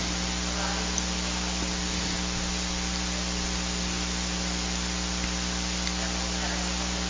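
Steady low electrical mains hum with a faint hiss underneath, with no change through the stretch.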